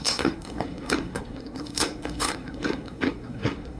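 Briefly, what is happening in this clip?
Someone biting and chewing crunchy Koikeya Don Tacos corn tortilla chips.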